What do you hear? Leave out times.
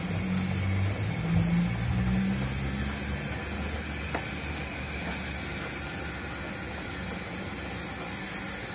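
0 gauge (7mm scale) model railway coaches rolling along the track: a steady low rumble of wheels on the rails under an even hiss.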